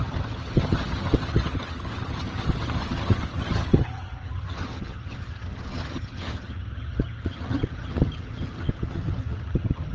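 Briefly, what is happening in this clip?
Rustling and crackling of large kohlrabi leaves and dry leaf mulch as the plant is handled and pulled up, with scattered clicks and knocks from handling.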